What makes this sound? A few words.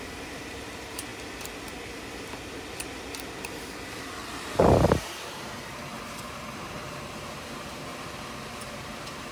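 truck engine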